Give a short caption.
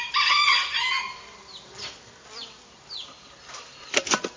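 Honey bees buzzing around the hive while a bee smoker is being lit by hand, with clicks and rustling in two stretches.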